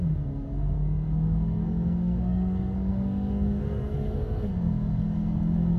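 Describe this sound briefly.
Mazda CX-3's 2.0-litre, 146-hp four-cylinder engine at full throttle, heard from inside the cabin.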